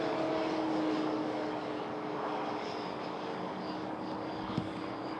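The 105 mm electric ducted fan of an HSD Super Viper RC jet in flight: a steady fan whine with a high tone that dips slightly in pitch as it fades a little. A brief sharp click about five seconds in.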